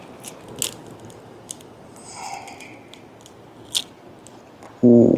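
Scissors snipping through a small baitfish: a few sharp clicks, the loudest about a second in and again about four seconds in. A brief burst of a man's voice near the end.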